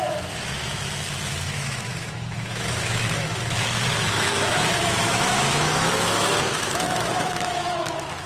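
Engines of wrecked demolition derby pickup trucks running, swelling into a louder, rougher rush of engine noise around the middle and easing back down a little after two-thirds through.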